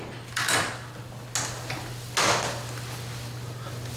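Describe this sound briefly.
Door handling: a string of irregular sharp clicks and knocks, like a latch and a door being worked, over a steady low hum.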